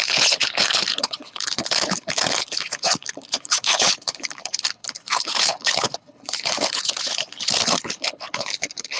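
Trading card packaging and a plastic card holder crinkling and rustling as they are handled, an irregular run of crackles with a couple of short pauses.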